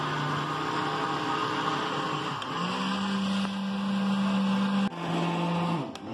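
Countertop glass-jar blender running, whirring as it blends eggs, sugar and oil into a liquid batter. Its motor hum steps up in pitch about two and a half seconds in, drops back about two seconds later, and the blender stops near the end.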